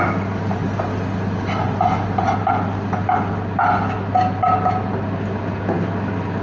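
Wooden spatula scraping and knocking against a nonstick frying pan while pork in tomato sauce is scraped out into a stainless steel saucepan: a dozen or so short scrapes and knocks, some with a brief metallic ring as the pans touch.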